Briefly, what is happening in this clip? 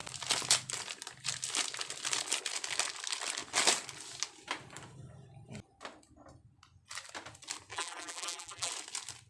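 Crinkling of a plastic cable pouch being handled and opened as the cable is pulled out. There is a long stretch of crackling.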